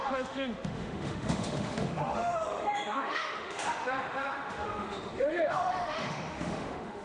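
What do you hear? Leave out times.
A basketball game on a hardwood gym floor: the ball bouncing as it is dribbled, over indistinct voices of players and onlookers calling out, echoing in the large hall.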